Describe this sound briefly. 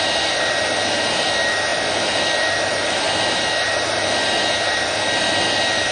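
Handheld hair dryer running steadily as it blows on wet hair, with a faint whine in the airflow.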